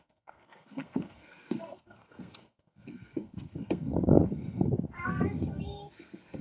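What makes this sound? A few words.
child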